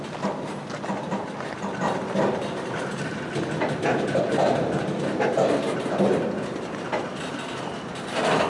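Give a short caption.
Loaded freight cars of a long train rolling slowly past at a crawl, their wheels clicking and clattering on the rails in an uneven, continuous rumble that swells at times.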